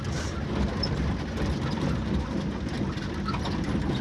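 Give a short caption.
Engine and road rumble inside the cab of a moving vehicle, with short horn toots.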